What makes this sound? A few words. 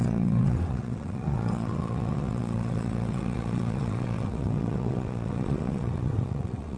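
scooter engine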